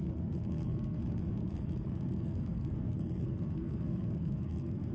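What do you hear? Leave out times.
Steady low rumble inside the cabin of a Boeing 737-800, with the drone of its CFM56-7B jet engines and the rush of air past the fuselage, even and unchanging throughout.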